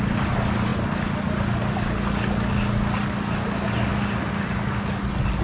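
A steady low hum over a wash of wind and lapping sea water around shallows, with faint soft ticks throughout.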